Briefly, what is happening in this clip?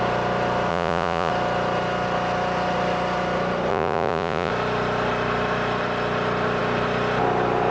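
Engines of an electrofishing boat running steadily, a constant hum with several fixed tones.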